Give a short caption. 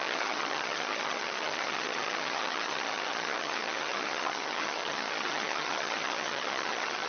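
A shallow, rocky river rushing over stones and through small rapids, a steady, unbroken rush of water.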